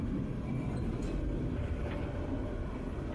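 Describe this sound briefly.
Carriages of the Molli narrow-gauge steam train running on the rails, heard from a carriage window: a steady rumble with irregular clicks of the wheels over the track.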